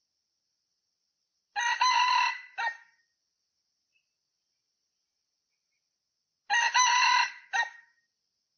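Male red junglefowl crowing twice, about five seconds apart. Each crow is a short call that ends in a brief, separate final note.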